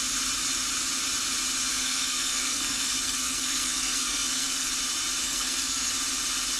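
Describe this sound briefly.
Small electric drill running steadily with a 2 mm bit, drilling a small hole.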